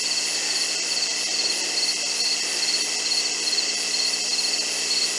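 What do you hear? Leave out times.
Night insect chorus of crickets and other insects: several steady high-pitched trills layered together, some with a fast even pulse, running unbroken.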